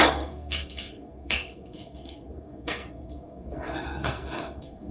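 Scattered sharp clicks and light knocks, the loudest right at the start, with a short rustle about four seconds in: small diorama pieces and craft tools being handled and set down while gluing.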